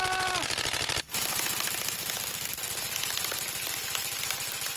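Electric M4-style airsoft rifle firing on full auto, a fast, even rattle of shots that stops briefly about a second in and then runs on. A man's shout trails off at the start.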